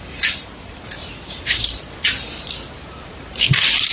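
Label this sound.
footsteps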